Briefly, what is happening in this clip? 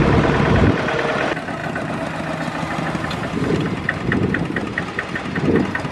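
Single-cylinder diesel engine of a two-wheel walking tractor idling steadily.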